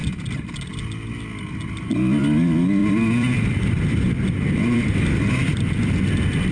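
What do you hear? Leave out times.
Two-stroke Kawasaki KX motocross bike heard from a helmet-mounted camera, its engine revving up and down repeatedly as the throttle is worked through the gears, with wind rush over the helmet.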